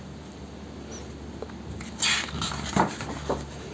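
Soft rustling of a paper picture-book page being turned and smoothed flat by hand, a few faint brushing sounds starting about halfway through after near silence.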